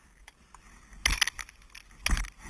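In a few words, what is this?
ice axe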